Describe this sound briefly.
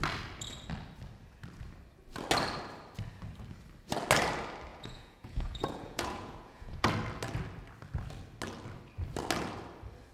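A squash rally.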